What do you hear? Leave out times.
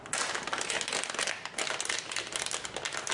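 Plastic packaging and a metallized anti-static bag crinkling as they are handled and pulled open by hand.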